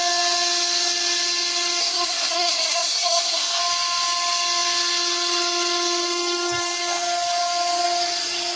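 CNC router spindle running at speed, its router bit cutting grooves into a wooden door panel. It gives a loud, steady high whine over a hiss from the cutting.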